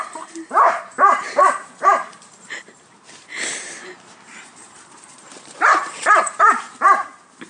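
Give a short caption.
German shepherd barking in quick runs of four or five barks, several times over, with pauses between: play barking while chasing.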